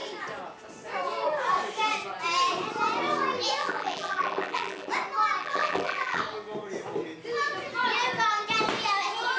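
A group of young children talking and calling out over one another throughout, with no single clear voice.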